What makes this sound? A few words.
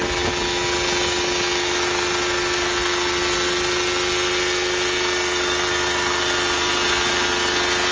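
helicopter engine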